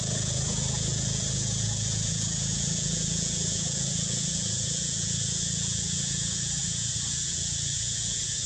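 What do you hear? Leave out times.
Steady outdoor background sound: a continuous high-pitched drone with a low rumble underneath.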